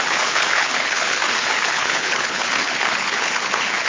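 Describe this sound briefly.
Studio audience applauding, a dense, steady round of clapping from many hands.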